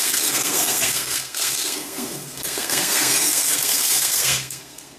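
Sealed plastic bags of Lego pieces crinkling and rattling as they are handled and pulled out of a cardboard box, with one louder knock about four and a half seconds in.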